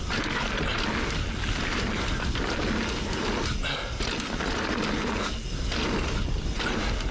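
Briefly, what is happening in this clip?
Mountain bike riding fast down a dirt jump line.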